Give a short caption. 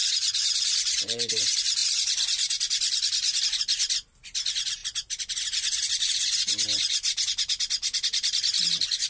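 Young common mynas giving continuous harsh, rasping begging calls while being hand-fed.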